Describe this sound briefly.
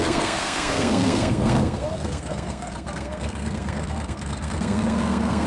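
The big engine of a Chevrolet Malibu drag car runs loud and lumpy, revving up and down in blips.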